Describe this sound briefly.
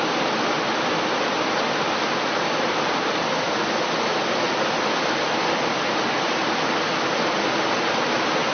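Calm, steady rain falling, an even hiss.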